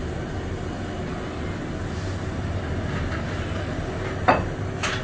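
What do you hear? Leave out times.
A steady low hum.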